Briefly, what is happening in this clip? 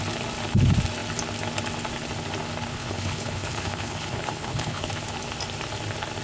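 Batter-coated brinjal (eggplant) slices frying in hot oil in a kadai.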